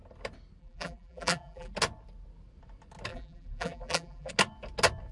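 Sharp, irregular clicks and light jangles, about ten in all, from the key and keyring being worked in a Holden Captiva's ignition switch. No cranking or engine sound follows: the starter is not engaging, the intermittent no-start fault.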